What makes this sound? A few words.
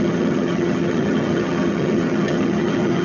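fan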